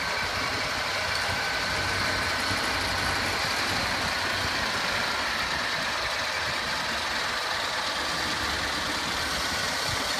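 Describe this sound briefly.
Heavy-haulage MAN 8x4 tractor unit's diesel engine running steadily as it slowly pulls a heavily loaded multi-axle trailer past, with tyre and road noise.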